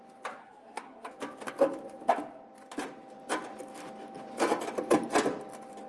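Irregular metallic knocks, clunks and scrapes as a sheet-steel tractor fender and a welding magnet are shifted and pushed into alignment, louder in two clusters about two seconds in and again near the end. A steady hum runs underneath.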